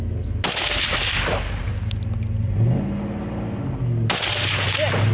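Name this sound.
rifle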